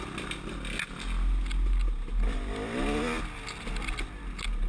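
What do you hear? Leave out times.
KTM 300 XC-W two-stroke dirt bike engine revving up and down as the bike rides a rough woods trail. The pitch rises and falls constantly with the throttle, and a few sharp knocks and clatter from the bike come through over rough ground.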